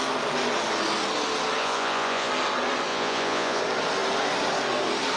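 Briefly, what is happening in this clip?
Dirt late model race cars' V8 engines running hard around a dirt oval. Several engines overlap at once, their pitch rising and falling continuously as the cars throttle through the turns and pass by.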